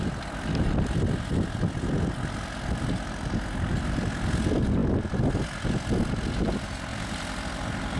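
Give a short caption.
John Deere 2850 tractor's diesel engine working under load as it pulls a two-furrow reversible plough through the soil.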